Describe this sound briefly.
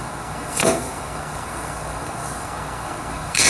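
Small hard objects clicking and knocking against each other. First come a few separate knocks.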